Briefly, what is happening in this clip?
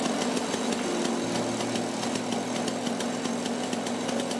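Vintage Poinsard et Sivigny single-cylinder marine engine running steadily on a test stand, firing rapidly and evenly: the engine back in running order after ninety years, its settings being worked out.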